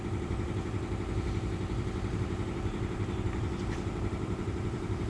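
Steady mechanical hum, low and even, with a held pitch.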